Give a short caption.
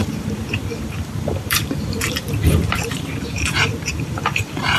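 Close-miked chewing of braised pork hock (paksiw na pata) and rice, with many small sharp mouth clicks scattered throughout.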